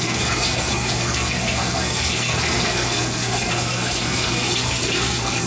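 Water running steadily from a bathtub tap.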